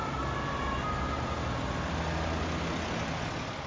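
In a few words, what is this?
city traffic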